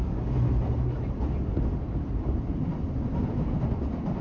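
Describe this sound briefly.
Steady rumble and rail noise of a moving Odakyu Line rapid express train, heard from inside the carriage.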